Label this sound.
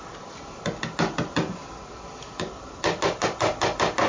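card tapping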